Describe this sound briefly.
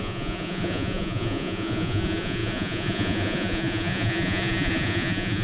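Yamaha WR250 dirt bike engine running at cruising revs, its pitch rising and falling with the throttle, with a few sharp knocks from the bike over bumps.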